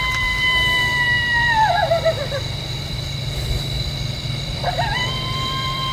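Two long coyote howls, each holding one pitch for a couple of seconds and then breaking into a wavering fall.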